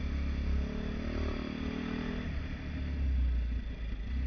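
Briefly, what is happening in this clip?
Dirt bike engine running under changing throttle.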